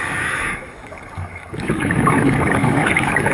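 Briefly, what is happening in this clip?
A scuba diver breathing underwater through a regulator.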